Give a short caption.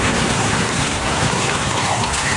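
Splash-pad fountain jets spraying up from the pavement and spattering back down onto the wet paving, a steady hiss of falling water.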